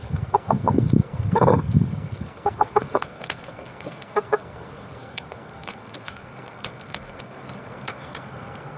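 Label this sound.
chicken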